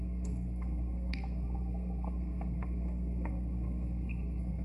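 Small Phillips screwdriver working screws into a metal bracket in a laptop's battery bay: faint, irregular metal ticks and clicks, one sharper click about a second in, over a low steady hum.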